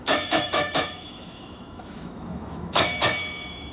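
Metal clinks, each with a short ringing tail, as clutch springs and pressure-plate parts are fitted by hand onto a motorcycle clutch hub. Four quick clinks come in the first second, then two more about three seconds in.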